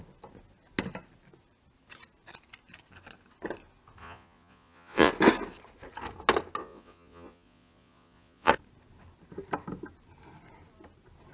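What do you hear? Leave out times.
Metal hex keys clinking and rattling in their plastic case, with the case clicking and tools knocking on the workbench as hands handle them. Scattered sharp clicks and knocks.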